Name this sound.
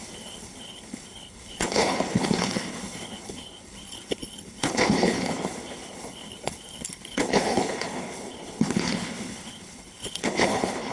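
fireworks cake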